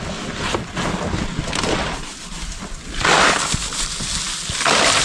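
Dry hay rustling and crackling as it is handled in an animal pen, with two louder rustling bursts, one about three and a half seconds in and one near the end.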